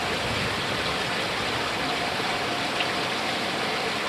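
Steady outdoor background hiss, with a faint hum coming and going from about halfway through.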